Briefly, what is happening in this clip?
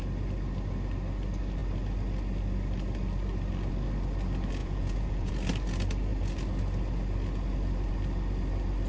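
Peterbilt 389 semi truck's diesel engine running at low speed as the truck creeps along, a steady low drone heard from inside the cab, with a few faint clicks.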